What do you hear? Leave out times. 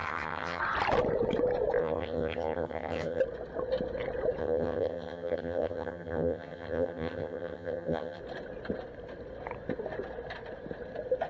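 Busy indoor pool din of many voices and splashing.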